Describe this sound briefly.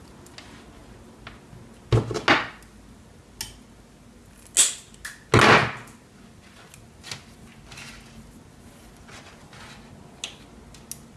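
Handling noise at a wooden workbench: irregular knocks and clicks as alligator clip leads, wire and a chopstick are picked up, unclipped and set down.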